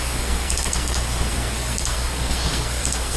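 A few scattered clicks of computer keys and mouse buttons while code is copied, pasted and typed, some single and some in quick little runs, over a low steady hum.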